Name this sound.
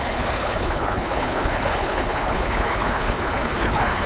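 freight train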